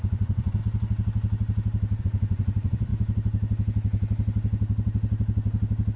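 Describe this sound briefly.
ATV engine idling steadily, an even low putter that holds unchanged throughout.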